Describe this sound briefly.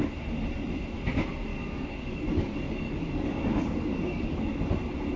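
Passenger train running along the line, its wheels clacking over rail joints in an irregular series of sharp knocks over a steady rumble.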